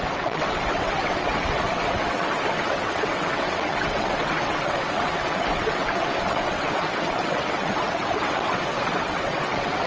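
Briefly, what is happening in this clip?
A small, shallow stream flowing steadily over stones and spilling between boulders, a continuous even rush of water.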